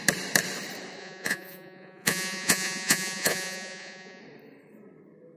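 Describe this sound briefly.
Hammer driving small nails into plywood panels.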